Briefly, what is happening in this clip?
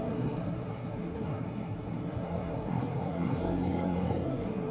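KTM 1290 Super Duke R's V-twin engine under way.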